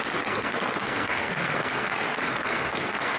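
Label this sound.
audience applause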